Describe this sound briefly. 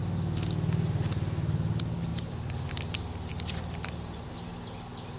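Pan of water with dried squid and dried shrimp heating toward a simmer, with small bubbles popping and crackling irregularly.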